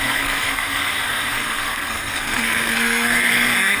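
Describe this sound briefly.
Yamaha YZ125 two-stroke single-cylinder dirt bike engine revving up through the gears, its pitch climbing and dropping back at each gear change.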